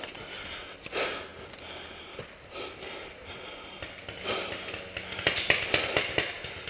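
Paintball fire: a quick string of sharp pops, about six a second, two thirds of the way in.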